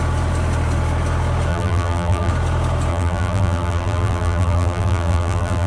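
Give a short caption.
Tractor engine running steadily while driving an air-blast orchard sprayer that is misting the trees. A deep, even hum with a fainter steady whine above it.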